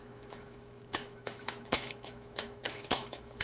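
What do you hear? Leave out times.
Irregular run of about a dozen sharp clicks and taps of hard tools being handled at a soldering bench, over a faint steady hum.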